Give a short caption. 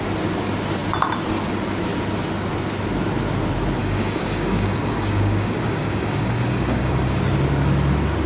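A few sharp clinks of dishes and utensils, one ringing briefly, as pizza toppings are spread on a baking tray, over a steady low hum.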